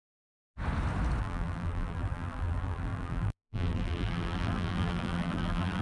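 Steady rumbling and rushing noise of a moving vehicle, starting about half a second in, with a brief dropout near the middle where the recording cuts.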